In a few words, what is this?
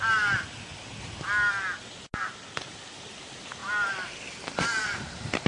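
crow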